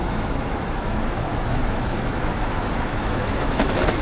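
Busy city street traffic: a steady rush of cars passing close by, with a few sharp clicks near the end.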